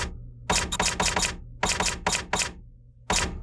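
Typewriter keys striking in quick runs of four to six strokes with short pauses between, and a single stroke near the end.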